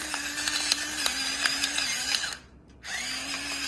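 Electric pepper grinder running: a steady small-motor hum with crackling as the peppercorns are ground. It stops about two and a half seconds in and starts again half a second later.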